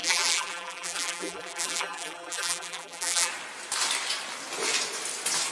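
Footsteps crunching over small loose rocks on a cave floor, at a steady walking pace of roughly one step every two-thirds of a second, with the gritty scrape of each step echoing in the cave.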